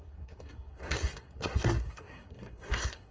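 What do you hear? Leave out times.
A 140 cc single-cylinder dirt bike engine being kick-started.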